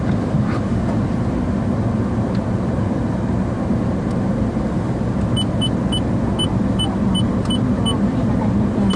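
Low, steady rumble heard from inside a car standing at a traffic light: its engine idling and the surrounding city traffic. A little past halfway comes a quick run of about ten short, high-pitched beeps, about four a second, and there is a sharp click near the end.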